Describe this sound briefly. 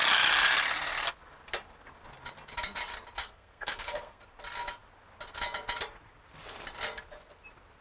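Handheld powered hedge shears running and cutting through leafy hedge growth overhead, the buzz wavering in pitch as the blades bite.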